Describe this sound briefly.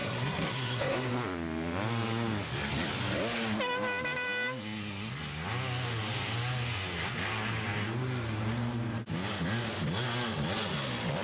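Sidecar motocross outfits' engines revving up and down as they race past.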